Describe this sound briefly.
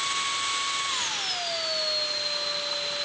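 Numatic Hetty Quick cordless vacuum cleaner's motor running with a steady whine on its normal setting.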